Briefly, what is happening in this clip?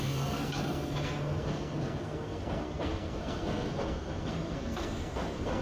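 London Underground 1973 tube stock train pulling away.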